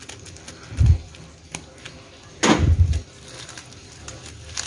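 Scissors snipping through plastic packing tape wrapped around a small parcel, with the tape and plastic wrap crinkling as they are handled and pulled back. The sounds come as a few separate short snips and rustles, the loudest about two and a half seconds in, and turn to crackling near the end.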